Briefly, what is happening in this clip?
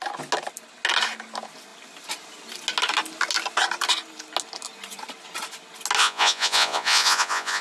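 Irregular clinks and knocks of glass perfume and cosmetic bottles and a metal wire-framed mirror tray being picked up and set down on a hard dressing-table top.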